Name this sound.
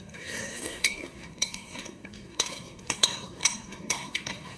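spoon and bowl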